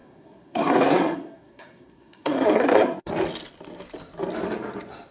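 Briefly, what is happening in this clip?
A pump-maker's side-cutting iron reamer scraping through the bore of an oak trunk as it is turned by hand with a wooden crank, shaving the wood off layer by layer.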